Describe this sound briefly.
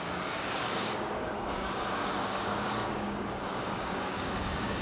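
Street traffic noise: motor vehicles running along a city street, a steady hiss of engines and tyres with a faint low hum underneath.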